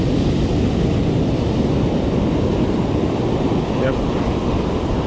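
Ocean surf breaking and washing up the sand, a steady rush, with wind on the microphone.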